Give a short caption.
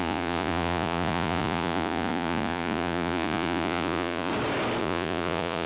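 A pack of stock-car engines running hard on a short paved track, very loud.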